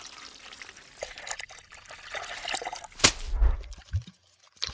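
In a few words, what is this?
coffee beans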